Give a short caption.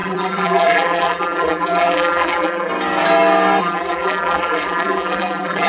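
Full peal of church bells: all the bells in the tower ringing together, their strikes overlapping continuously over a steady hum of sustained tones.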